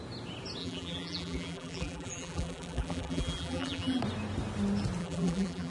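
Birds chirping over a steady background of room and outdoor noise, with a few light clicks. About three and a half seconds in, a person says "no" and laughs.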